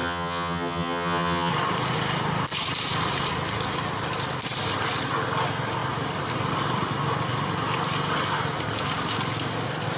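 Outdoor background: a steady low hum with a few sharp clicks, the loudest about two and a half seconds in and another about two seconds later.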